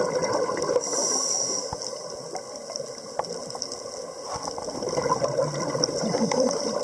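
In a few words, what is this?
scuba regulator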